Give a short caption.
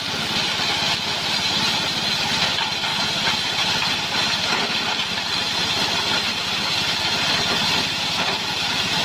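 Grass chopper machine driven by a small single-cylinder petrol engine, running steadily and loudly while grass stalks are fed into its hopper and chopped.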